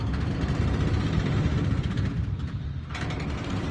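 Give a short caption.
Large diesel engine of a mobile crane running steadily while it holds a suspended steel beam.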